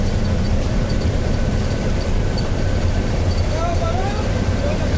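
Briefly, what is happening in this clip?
Steady rumble of a vehicle driving at speed on a highway, engine, tyre and wind noise running evenly without a break.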